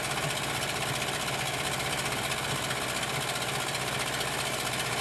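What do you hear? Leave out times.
JCB backhoe loader's diesel engine running steadily while the backhoe arm works.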